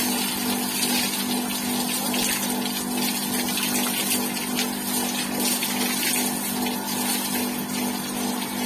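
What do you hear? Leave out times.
Water from a garden hose spraying and splashing onto a motorcycle and the wet concrete floor, continuous, with small scattered spatters, over a steady low hum.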